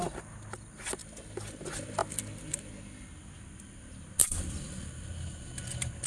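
A single shot from an Omen Sprint X PCP air rifle about four and a half seconds in: one sharp crack, the loudest sound here, after a few light clicks of handling the rifle.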